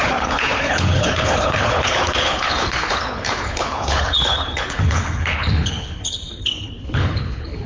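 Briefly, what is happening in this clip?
Indoor volleyball play in an echoing gym: the ball being hit and landing in sharp smacks, with players and spectators calling out.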